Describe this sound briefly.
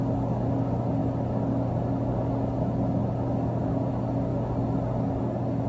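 Aquarium filter pump humming steadily, a low electrical hum that holds an even level throughout.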